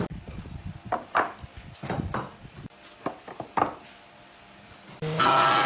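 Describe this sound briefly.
Thick wooden boards knocked and set down one on another, an irregular series of sharp wooden knocks.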